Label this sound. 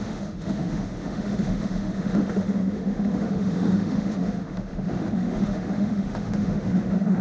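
sled on snow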